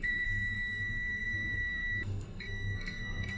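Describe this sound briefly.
Clamp meter's continuity buzzer beeping as its test leads touch the switch wires, a steady high beep that signals a complete circuit between the probed wires.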